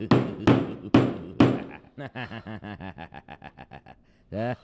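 Heavy, rapid thumps of fingers jabbing a pocket calculator's keys against a desk, about three a second. After about two seconds these give way to a quicker, fading run of short pitched pulses, about five a second, and a brief tone that bends up and down near the end.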